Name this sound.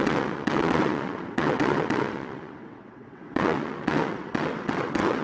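fireworks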